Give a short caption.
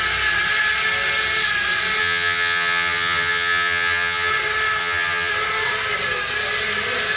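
Small electric motors of a toy remote-control excavator whining steadily as the arm and bucket work.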